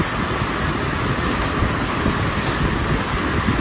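Steady low rumbling background noise in a room, with no distinct events.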